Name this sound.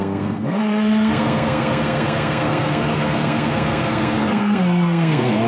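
rally car engine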